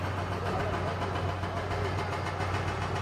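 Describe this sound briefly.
Engine of construction machinery running steadily, with a constant low hum.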